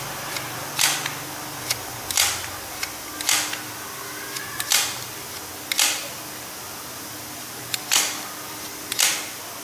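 Bail arm of a spinning fishing reel flipped open and snapping shut, eight sharp clicks roughly a second apart with fainter ticks between them. The bail now springs back firmly, the sign that its return spring has been repaired.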